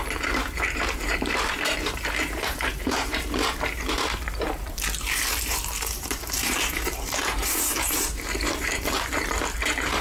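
Close-miked biting and chewing of crispy fried chicken: dense, irregular crunching and crackling of the fried batter, with wet mouth sounds between. The crunching is brightest about halfway through and again near the end.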